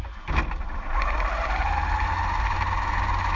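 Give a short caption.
FRC competition robot's electric drive motors and gearboxes whining, the pitch rising and falling as the robot speeds up and slows down, over a heavy rumble from the frame shaking.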